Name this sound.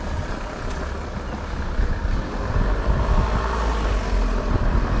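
road traffic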